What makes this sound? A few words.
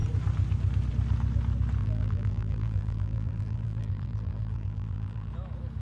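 car engine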